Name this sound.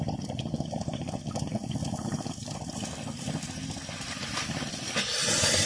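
bong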